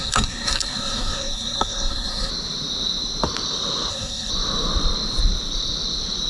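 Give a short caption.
Steady chorus of crickets chirping, with scattered short knocks and clicks.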